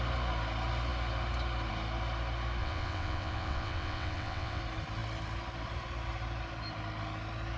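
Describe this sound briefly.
New Holland TT4.75 tractor's diesel engine running steadily under load while pulling a plough, growing slowly fainter as it moves away.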